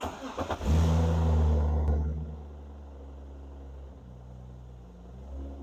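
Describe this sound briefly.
BMW E46 race car's inline-six started from the dash switch panel: a brief crank.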